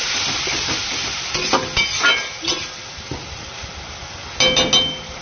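Spice paste sizzling in hot oil in a metal kadai just after a splash of water, the hiss fading over the first second or so as the masala cooks down. A metal spatula scrapes and clinks against the pan, in a run of strokes about two seconds in and another near the end.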